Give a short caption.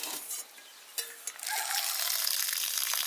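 Cooking sounds while rice pilaf is made.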